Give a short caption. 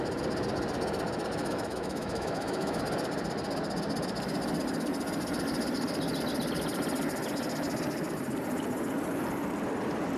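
Live-steam garden-scale Southern Pacific F4 2-10-2 locomotive running past, with the rolling clatter of its train of hopper wagons on the track.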